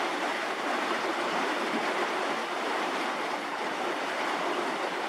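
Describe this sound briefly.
Steady, even rushing noise like running water, with no distinct events.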